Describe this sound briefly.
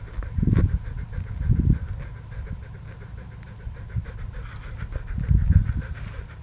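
Black Labrador panting rapidly and steadily close by, with several low thuds over it.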